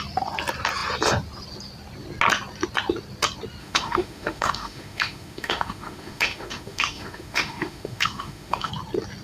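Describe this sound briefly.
Close-up mouth sounds of chewing rice and pork curry.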